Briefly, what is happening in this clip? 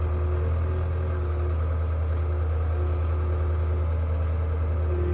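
Cat 226D3 skid steer's diesel engine running steadily while its grapple sets a pine log down on the steel sawmill bed.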